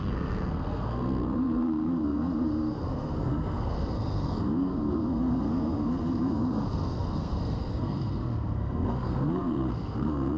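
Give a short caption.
Kawasaki KX450 four-stroke single-cylinder motocross engine heard from on board, revving up and falling back again and again as the rider works the throttle and gears around the track.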